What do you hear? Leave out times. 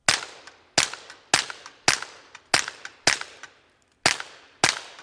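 Sig P322 .22 LR pistol fired in a quick string of eight shots, with a short high ring after most of them.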